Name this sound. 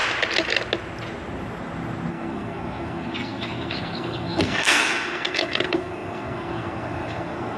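rifle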